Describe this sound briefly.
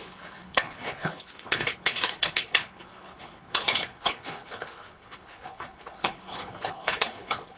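Metal clinking and clattering from hand tools and steel parts being handled and knocked together, in irregular clusters of sharp clicks.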